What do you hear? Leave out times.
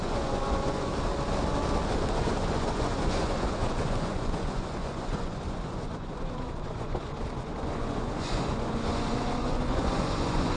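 Mazda MX5's four-cylinder engine running hard at race speed.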